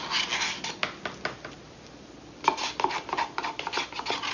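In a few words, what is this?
hands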